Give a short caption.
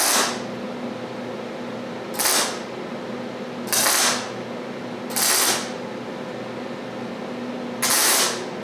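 An electric welder humming steadily.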